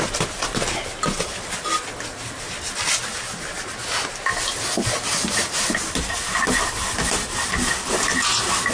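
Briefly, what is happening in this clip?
Bread dough being handled by hand: soft rubbing, patting and tapping of dough on a floured wooden board.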